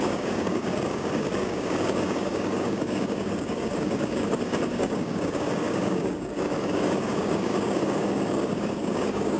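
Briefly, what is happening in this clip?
Steady engine and tyre noise of a car cruising along a road, heard from inside the cabin.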